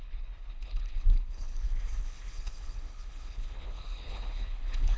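Wind buffeting the microphone in a steady low rumble, with a hiss of small waves washing up the beach that swells for a couple of seconds in the middle.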